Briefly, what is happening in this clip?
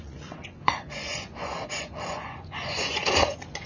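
Close-miked mukbang eating sounds: slurping and chewing spicy dumpling soup, with wooden chopsticks knocking and scraping in a clay pot. The noises come in irregular bursts.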